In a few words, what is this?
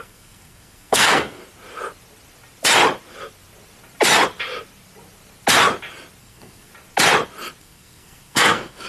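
breathing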